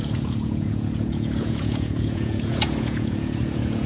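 A steady low engine hum, with a few faint clicks over it.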